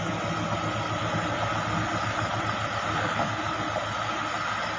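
A vehicle engine running steadily: an even low hum with background noise and no distinct events.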